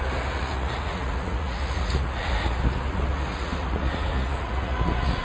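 Wind buffeting a handheld camera's microphone outdoors: a steady, loud rumbling hiss.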